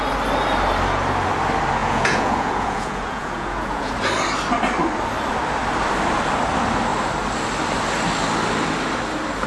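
Steady running noise from a stationary car, with a low hum underneath and a couple of short knocks about two and a half and four and a half seconds in.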